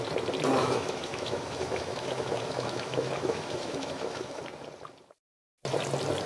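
Pot of banga (palm-fruit) soup bubbling on the fire, a steady simmer with many small pops. The sound fades and cuts out briefly near the end, then resumes.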